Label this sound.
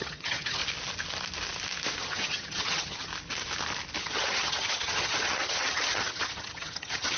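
plastic bag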